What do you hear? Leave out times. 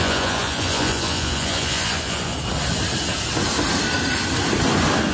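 Freight train passing close by as its mid-train diesel locomotives (distributed power units) roll past, engine noise mixed with the steady noise of steel wheels on rail.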